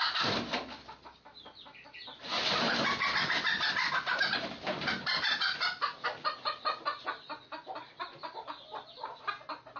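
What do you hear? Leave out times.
Junglefowl and roosters clucking over a steady high chirring.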